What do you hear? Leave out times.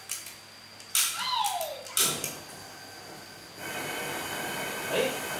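A gas burner's igniter clicking a few times.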